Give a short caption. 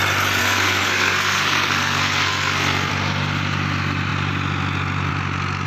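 Tractor diesel engine running steadily under load while pulling a field implement through dry soil.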